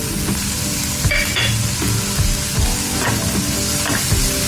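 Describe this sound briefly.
Chopped onion and capsicum frying in oil and butter in a pan, sizzling steadily, while a spatula stirs them, scraping and knocking against the pan now and then.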